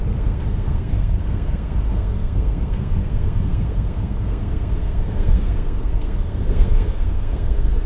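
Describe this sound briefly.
Renfe Class 447 electric commuter train.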